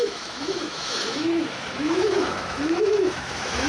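Domestic pigeons cooing in a loft: a steady string of low, rising-and-falling coos, about six in all.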